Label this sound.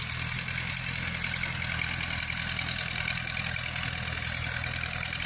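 tractor engine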